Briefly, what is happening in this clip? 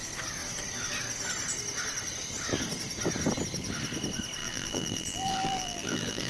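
Insects trilling steadily and birds calling over and over.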